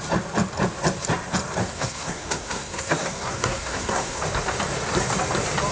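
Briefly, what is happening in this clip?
BR Standard Class 4MT 2-6-0 steam locomotive running light engine.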